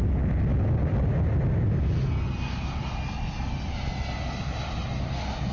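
F-35B Lightning II jet engine running as the jet hovers, a loud, steady deep rumble. About two seconds in the rumble thins and a high whine comes over it.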